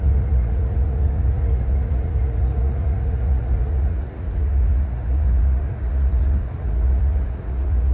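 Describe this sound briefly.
A river cruise boat's engine droning, a steady low rumble.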